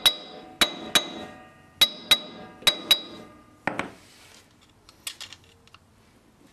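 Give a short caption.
Steel screwdriver clinking against the slotted spanner nut and steel wheel hub of a forklift's front axle as the nut is worked around to wind it in and load the wheel bearings.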